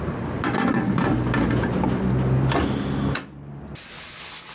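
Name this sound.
pressure cooker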